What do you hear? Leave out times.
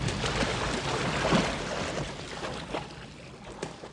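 Water splashing and churning as a shark thrashes in a pool.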